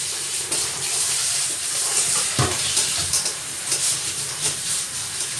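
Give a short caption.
Wooden spatulas stirring and scraping thick, sticky ube halaya and brown-sugar coconut mixture in two frying pans, a rough scraping noise broken by many small knocks of spatula on pan.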